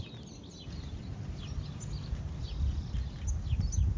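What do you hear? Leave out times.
European goldfinches twittering, many quick high chirps and trills repeating over and over, with a couple of dull knocks along the way.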